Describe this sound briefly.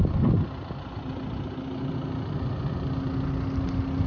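John Deere 710L backhoe loader's engine running and working the backhoe hydraulics as the boom and dipper swing and lift, growing gradually louder.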